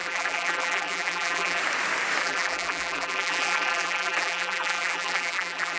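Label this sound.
audience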